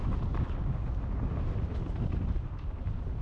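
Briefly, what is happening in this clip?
Wind rumbling steadily on a helmet-mounted camera's microphone while a mountain bike rides down a dirt forest trail, with scattered clicks and knocks from the bike rattling over bumps.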